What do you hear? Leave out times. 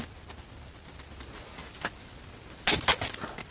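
Keokuk chert preform being pressure flaked with a copper-tipped flaker.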